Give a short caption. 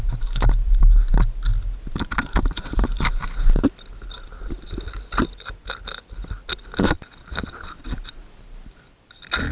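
Knocks and clicks of a camera in its waterproof housing being handled against a boat's rail.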